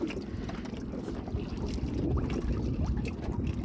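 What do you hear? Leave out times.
Low wind rumble on the microphone over water around a small boat, with scattered light knocks and a few short faint blips.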